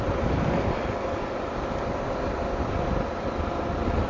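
BMW G 650 GS Sertao's single-cylinder engine running steadily while riding at an even speed, under a steady low rumble of wind and road noise.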